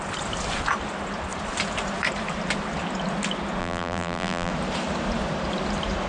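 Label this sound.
creek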